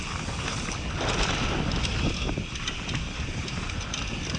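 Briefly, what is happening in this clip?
Enduro mountain bike descending a dry dirt singletrack at speed: the tyres roll over dirt and loose stones, the bike rattles with many small knocks over bumps, and wind buffets the microphone throughout.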